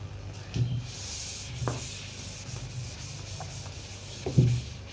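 Cloth rag rubbing across a whiteboard, wiping off marker writing: a steady swishing hiss, broken by a few dull knocks, the loudest near the end.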